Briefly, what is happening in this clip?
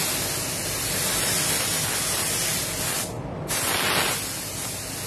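Paint spray gun hissing as it sprays clear coat onto a car's panels.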